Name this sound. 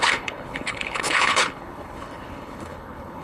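metal parts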